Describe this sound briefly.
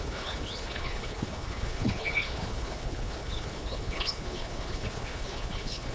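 A flock of red-cowled cardinals and doves feeding on the ground, with many short chirps and calls scattered throughout.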